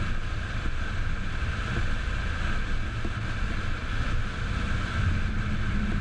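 Wind rushing over the onboard microphone with road rumble from a solar car driving at speed on a race track, a steady loud rush with no engine note. A faint tone joins in during the last couple of seconds.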